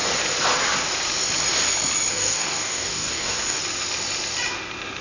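A steady high hiss that cuts off suddenly near the end, leaving faint ticking.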